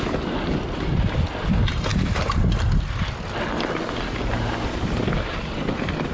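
Wind buffeting the microphone over the rumble of a mountain bike riding a dirt trail, with a cluster of sharp knocks and rattles from bumps about one and a half to two and a half seconds in.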